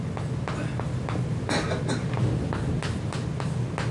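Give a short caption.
Chalk writing on a chalkboard: faint, sharp, irregular taps as each stroke lands and lifts.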